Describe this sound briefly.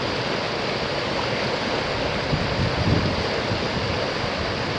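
River water rushing over a small rapid between boulders: a steady, even whitewater rush.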